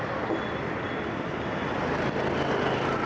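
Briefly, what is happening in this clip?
Steady street traffic of motorbikes and cars passing close by.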